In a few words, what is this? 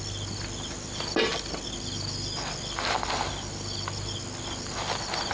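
crickets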